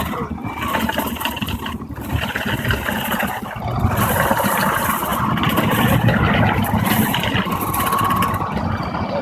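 Pole-mounted powered olive harvester running steadily, its head working in the branches of an olive tree to shake the olives down.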